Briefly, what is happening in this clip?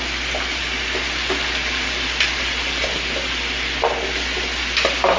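Pineapple chunks dropped into a hot skillet of melted butter and honey, sizzling steadily, with scattered knocks as pieces land in the pan.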